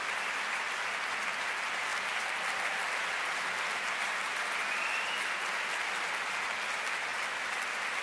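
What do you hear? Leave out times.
Concert-hall audience applauding steadily after an orchestral performance, with a few faint voices calling out over the clapping.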